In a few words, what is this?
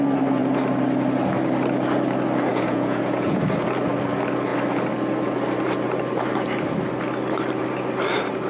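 engine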